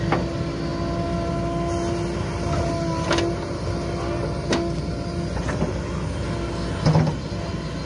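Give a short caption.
JCB 3DX backhoe loader's diesel engine running steadily under hydraulic load, with a held whine. Sharp clunks of the digging bucket and arm come through it several times.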